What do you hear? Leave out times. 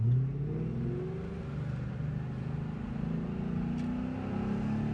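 Ford Mustang Mach 1's V8 engine accelerating, heard from inside the cabin, its note climbing in pitch a few times as it pulls through the gears.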